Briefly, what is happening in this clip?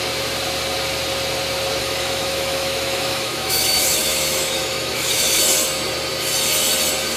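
Table saw running steadily, with several separate passes of cutting noise as half-inch plywood door panels are fed through the blade and trimmed to size, shaving off thin strips.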